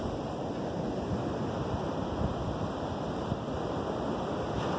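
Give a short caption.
Lake Michigan surf breaking and washing onto a sandy beach.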